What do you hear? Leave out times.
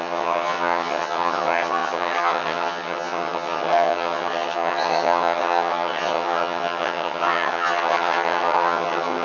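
Crowd chatter: many people talking at once in a steady, loud babble, with no single voice standing out.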